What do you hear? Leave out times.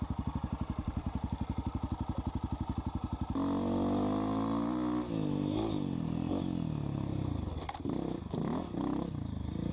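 Enduro dirt bike engine running under the rider, revving up and down.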